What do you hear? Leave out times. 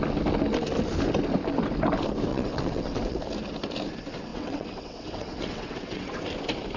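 Mountain bike being ridden down a rough rocky trail: a continuous clatter of tyres over stones and the bike rattling, dense with short knocks.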